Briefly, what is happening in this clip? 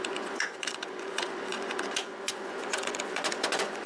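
Plastic pushpin retainers on a radiator cover being pried up and popped out with a trim tool: a long run of sharp, irregular plastic clicks and taps.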